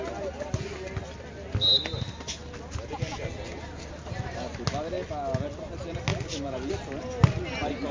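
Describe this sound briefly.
Indistinct voices and chatter of several people outdoors.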